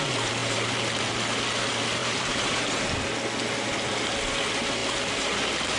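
Mountain stream rushing and splashing over granite rocks, a steady noise of flowing water. A low held note runs underneath and drops in pitch under half a second in.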